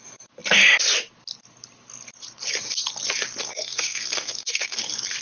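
Close-miked wet mouth sounds of chewing soft gummy candy, crackly and smacking, with two short, very loud bursts: one about half a second in and one at the end.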